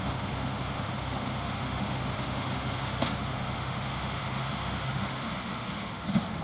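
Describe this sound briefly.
Deutz D5006 tractor's air-cooled three-cylinder diesel running steadily with its bonnet off, driving a round straw baler.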